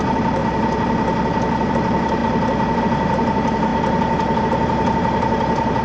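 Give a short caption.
Idling truck engine heard from inside the cab as a steady hum.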